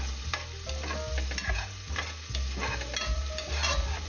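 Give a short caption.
Sliced onion and garlic sizzling in hot oil in an aluminium pot while a metal spoon stirs them, scraping and clicking against the pot, with repeated low thumps.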